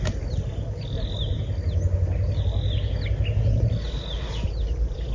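A bird calling over and over, about once a second: each call a short high note that ends in a quick falling slur, over a low steady background rumble.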